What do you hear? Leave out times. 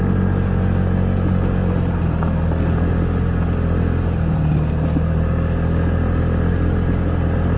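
Honda Ruckus scooter's 49 cc four-stroke single-cylinder engine running at a steady cruise on a dirt logging road, with light clattering and rattling from the bike over the rough surface.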